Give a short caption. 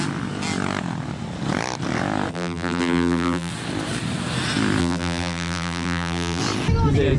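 Dirt bike and quad engines revving up and down on a motocross track, with voices over them.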